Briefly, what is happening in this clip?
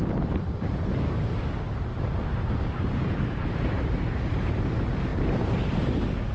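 Steady wind buffeting a camera microphone on a car driving at highway speed, a constant low rumble with no breaks.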